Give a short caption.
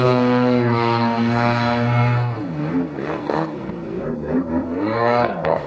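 Extreme Flight 85-inch Extra 300 EXP radio-controlled aerobatic plane's engine and propeller running in flight. The note holds steady for long stretches and dips and climbs in pitch several times through the manoeuvres.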